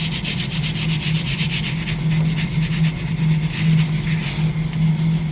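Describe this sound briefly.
Wax crayon rubbing across paper in quick, repeated strokes going the same direction, faint, as a shirt is coloured in green.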